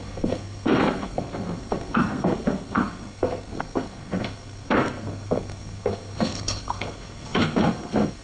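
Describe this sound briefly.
Hand tools knocking, clicking and scraping irregularly on a wooden window seat as it is worked open.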